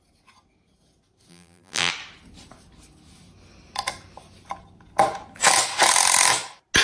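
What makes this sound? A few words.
impact driver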